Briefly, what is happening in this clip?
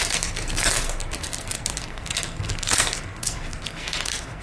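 A 2020 Topps Series Two jumbo baseball card pack's wrapper being torn open and crinkled, in irregular bursts of crackling that come and go for most of the stretch.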